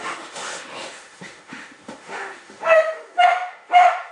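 A dog barking excitedly: four loud barks about half a second apart in the second half, after a stretch of quieter noise.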